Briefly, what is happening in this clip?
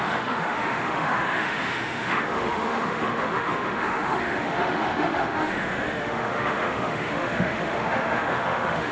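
Vacuum cleaner running steadily, its hose nozzle being drawn over a dog's coat, the rush of the suction shifting as the nozzle moves across the fur.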